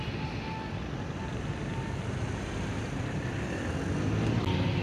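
Steady street traffic: a low rumble of motor vehicle engines, growing a little louder about three and a half seconds in.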